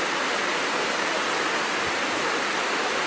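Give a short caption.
Waterfall rushing.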